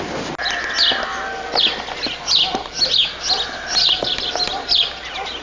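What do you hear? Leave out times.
Small birds chirping over and over outdoors.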